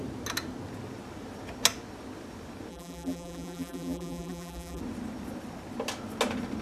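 Small metal clicks as a steel hex key is handled and fitted into the bottom of a tyre plugging tool: a few scattered clicks, the sharpest about one and a half seconds in and two more near the end, over steady low background noise.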